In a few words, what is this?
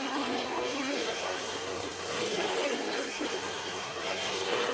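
vacuum cleaner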